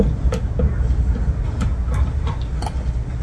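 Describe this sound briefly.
Scattered light clicks and ticks from the wooden parts of a Spinolution Pollywog spinning wheel as its head is screwed onto the upright, over a low steady hum.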